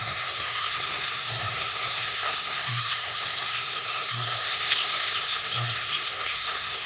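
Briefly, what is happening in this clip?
Whole spices and turmeric frying in hot oil in a metal kadai, a steady sizzle, with a wooden spatula stirring against the pan.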